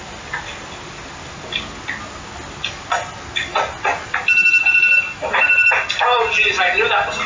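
A person's voice making short sounds without clear words, with a high, steady tone held for about a second and a half just past the middle, broken briefly once.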